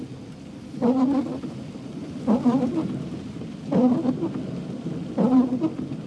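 Car windscreen wipers sweeping across a rain-soaked windscreen, four strokes about one and a half seconds apart, each a short low-pitched rubbing tone of the blade on the glass, over a steady hiss of rain and road noise.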